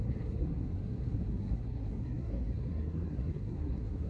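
Cabin noise of an Airbus A320neo on final approach, heard at a window seat over the wing: a steady low rumble of its CFM LEAP-1A engines and rushing air, with a faint steady hum above it.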